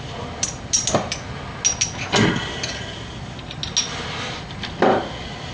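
Small metal parts and tools being handled on a wooden workbench: a scatter of separate clinks and knocks, the loudest about four and a half seconds in.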